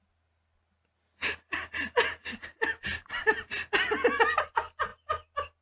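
A man laughing hard in a quick run of ha-ha bursts, starting about a second in and lasting about four seconds.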